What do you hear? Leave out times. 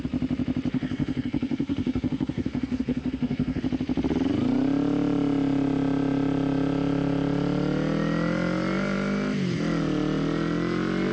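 Kawasaki Ninja 250R's parallel-twin engine under way.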